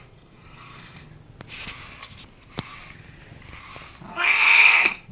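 A cat meows once, a loud drawn-out call that rises and falls in pitch, about four seconds in. Before it, a slicker brush strokes through its fur in soft rasping passes.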